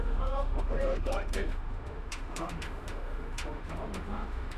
rain gutter, tyrševa - water drops, passers-by
Maribor, Slovenia